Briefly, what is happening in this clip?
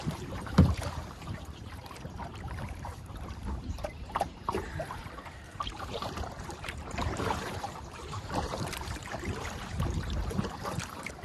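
Water splashing and lapping around a plastic kayak as it is paddled along, with irregular louder splashes from the paddle strokes.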